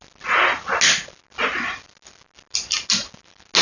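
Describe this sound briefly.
Plastic K'nex pieces being handled and snapped together: rustling of parts with a few sharp clicks.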